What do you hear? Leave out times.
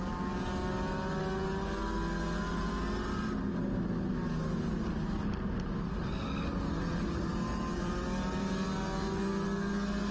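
Race car engine heard from inside the cockpit, running hard under racing load, its pitch climbing as it accelerates and dropping back as it lifts, over and over around the oval.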